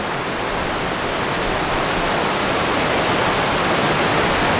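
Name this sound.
stream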